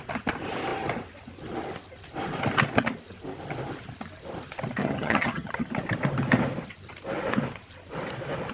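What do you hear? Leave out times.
A balled-up cloth rubbed hard back and forth over black textured wrap film on a wooden speaker box, pressing the film down: a rasping scrub in long runs of quick strokes with short pauses.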